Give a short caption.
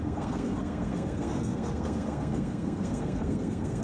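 Budapest tram running along its track, heard from on board: a steady rumble of wheels on rails.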